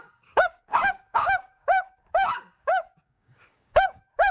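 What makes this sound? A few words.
dog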